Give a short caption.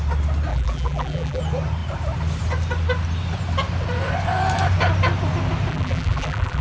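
A flock of chickens clucking, with scattered short calls.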